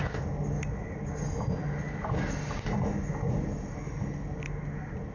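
Electric multiple-unit train running in around a curve: a steady low hum with scattered sharp clicks from the wheels over the rails, easing off slightly near the end.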